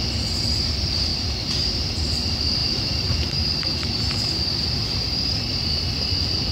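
Steady, high-pitched insect chorus at dusk, with a few faint clicks near the middle.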